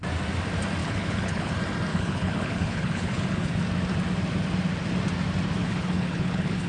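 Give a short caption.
Yanmar YH850 combine harvester running close by as it cuts rice: a steady, dense diesel drone with the clatter and hiss of its cutting and threshing machinery.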